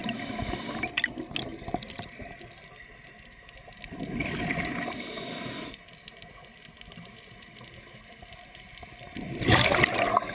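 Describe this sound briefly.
Scuba regulator exhaust bubbles rushing and gurgling, heard underwater.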